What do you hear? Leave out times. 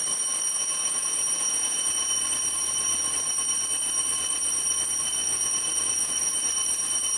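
Altar bells rung continuously while the host is elevated at the consecration.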